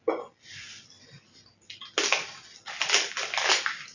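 Crunchy pork scratchings being chewed: a short crunch just after the start, then a run of crunching chews in the second half.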